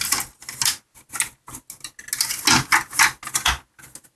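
Irregular plastic clicks and knocks as the CD player unit of a stereo system is worked loose by hand and lifted out of the chassis, with a cluster of sharper knocks a little over halfway through.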